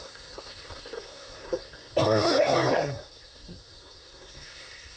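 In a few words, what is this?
water tap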